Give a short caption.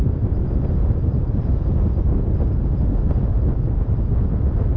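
Wind buffeting the microphone of a camera mounted on a Yamaha FJR 1300 motorcycle at riding speed, mixed with the bike's engine running. The sound is a steady, low rumble.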